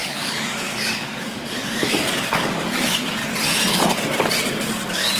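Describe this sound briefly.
Radio-controlled monster trucks racing, their motors and gears whining up and down in pitch as they speed up and slow down, with scattered clicks and knocks.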